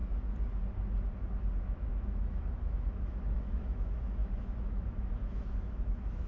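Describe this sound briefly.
A steady low rumble with a constant hum running through it, unchanging throughout.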